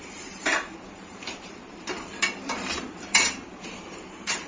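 A metal slotted spoon clinking against a stainless steel bowl of sugar syrup as fried bread pieces are lifted out: a handful of separate sharp clinks, the loudest about three and a half seconds in.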